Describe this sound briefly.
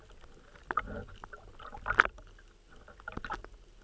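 Sea water sloshing and gurgling around an action camera mounted on a speargun at the water's surface. Many irregular sharp clicks and knocks come through as the gun and its shooting line are handled.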